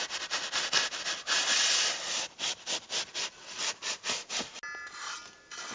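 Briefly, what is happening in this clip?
A steel shovel and a hand trowel scraping through dry granular fill on a concrete slab: repeated gritty scrapes with sharp clinks of metal on grit and brick.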